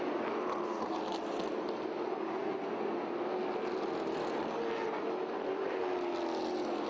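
Several NASCAR late model stock car V8 engines running at racing speed on an oval, loud and continuous, their pitch sliding down as cars go by in the second half.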